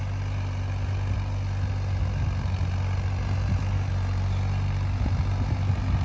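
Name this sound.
tractor engine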